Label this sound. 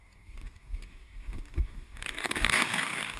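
water splashing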